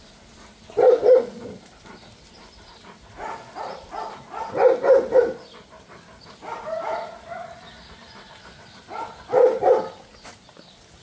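A dog barking in three short runs of two or three barks each: about a second in, around four and a half seconds in, and about nine and a half seconds in.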